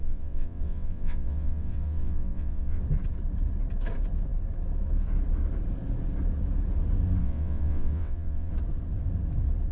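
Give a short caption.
Steady low engine and road rumble heard from inside a van's cab while it drives along.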